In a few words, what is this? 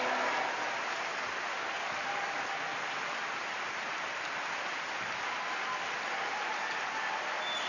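applause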